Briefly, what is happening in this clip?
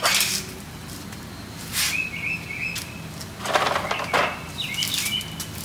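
A songbird chirping in three short runs of quick notes, with a few brief knocks and rustles of handling in between.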